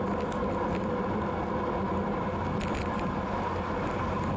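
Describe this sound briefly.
Steady, loud rushing noise and hum of a road bicycle moving fast, picked up by a bike-mounted camera.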